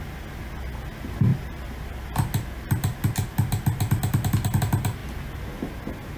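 A rapid run of clicks at a computer, about eight a second for nearly three seconds, after a single thump about a second in.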